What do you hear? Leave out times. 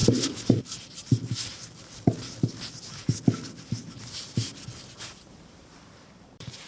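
Wooden rolling pin rolling out a ball of glutinous rice dough on a silicone baking mat: a run of soft knocks and taps, with the crinkle of thin plastic gloves.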